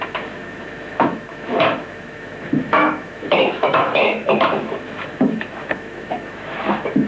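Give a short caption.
Empty glass jars clinking and knocking against one another as they are pushed about, in irregular single knocks and short clusters.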